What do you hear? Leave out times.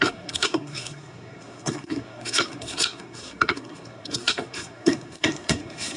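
Chef's knife chopping apples and sweet potato on a plastic cutting board.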